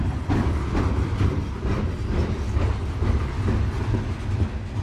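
Coal hopper cars of a Norfolk Southern freight train rolling past close by: a loud, steady low rumble with repeated clacks of the wheels over the rail joints.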